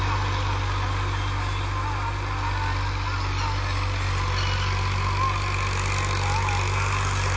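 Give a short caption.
Farm tractor's diesel engine running steadily under load as it pulls a tine cultivator across tilled soil, a constant low drone that grows slightly fainter as the tractor moves away.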